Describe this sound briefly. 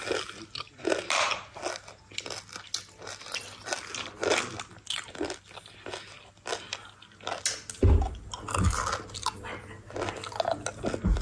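M&M's being crunched and chewed fast, mouthful after mouthful: a dense run of short, sharp crunches of the candy shells, with a few louder ones.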